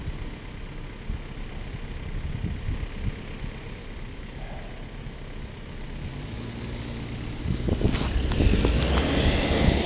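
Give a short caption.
Engines and road noise on a snowy street.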